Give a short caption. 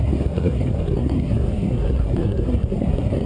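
Steady wind rush and engine drone from a KTM 990 motorcycle cruising at highway speed, picked up by a camera on the rider's helmet with the wind buffeting the microphone.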